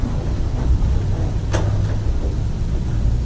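Room tone of the meeting chamber's sound feed: a low steady hum, with a single sharp click about halfway through.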